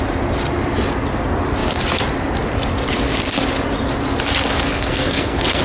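Rustling and crackling of leaves and twigs as a person shifts on the forest floor and handles a leafy sprig, with a few sharp crackles spaced over several seconds.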